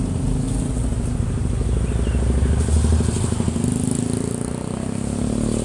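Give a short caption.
A passing motor vehicle's engine running steadily, its pitch rising as it speeds up.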